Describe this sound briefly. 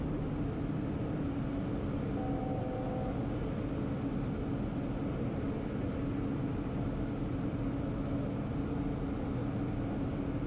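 Steady in-flight cockpit noise of a Hawker 800XP business jet: the even rush of air and engine noise, with a constant low hum running under it.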